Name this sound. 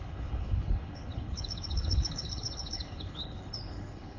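crossing barrier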